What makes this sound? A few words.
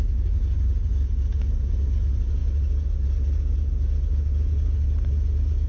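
car engine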